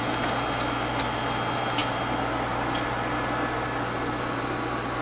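Steady electrical hum and fan whir from running bench test equipment, with a few light clicks about a second apart as controls on the audio analyzer are worked.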